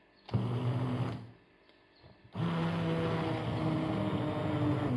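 Hand-held immersion blender puréeing soft boiled apricots in a pot. The motor runs in a short burst of about a second between two gaps of near silence, then runs steadily from about two and a half seconds in.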